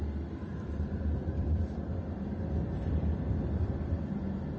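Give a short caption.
Cabin noise of a Hyundai i40 1.6 diesel on the move: a steady low engine drone mixed with tyre and road noise.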